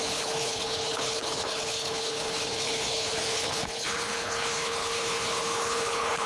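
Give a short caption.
Vacuum cleaner running with a steady motor whine while its hose nozzle sucks up small dry debris from a rug.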